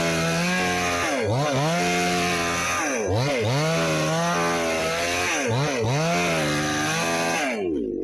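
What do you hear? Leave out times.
Nagano MN 6000 two-stroke gasoline chainsaw cutting through a log.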